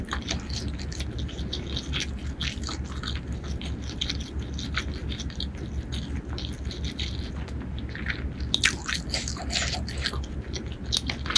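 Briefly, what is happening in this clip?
Close-miked human chewing of chicken curry and rice: a steady run of small wet mouth clicks and smacks.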